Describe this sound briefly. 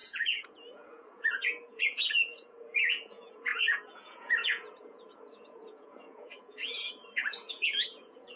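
Gray catbird singing.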